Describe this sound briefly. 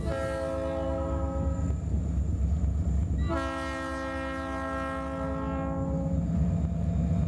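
Diesel freight locomotive's air horn sounding the grade-crossing signal: two long blasts, a short one and a long one, over the steady rumble of the locomotive's engine.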